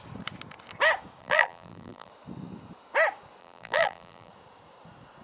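A dog barking: five short, loud barks spaced unevenly over about four seconds.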